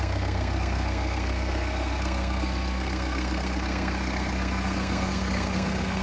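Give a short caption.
JCB 3DX backhoe loader's diesel engine running steadily at low speed as the machine drives slowly, its pitch shifting slightly a few times.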